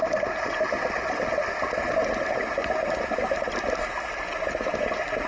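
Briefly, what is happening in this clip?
Scuba regulator breathing underwater.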